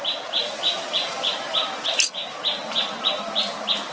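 Forest ambience: a creature repeating one short high chirp in an even rhythm, about three a second, over a steady hiss, with a single sharp click about two seconds in.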